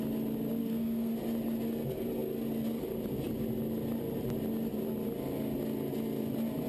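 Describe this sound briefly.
Race truck's engine running at a steady, even pitch, heard from inside the cab.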